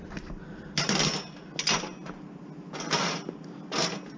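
Metal-tube folding cot frame being folded down, its tubes and hinges clattering in four short bursts about a second apart.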